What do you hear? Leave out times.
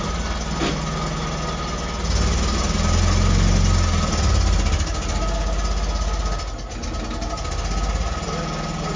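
MGB GT's four-cylinder engine running as the car is driven forward and back, its clutch just freed but gear selection still difficult.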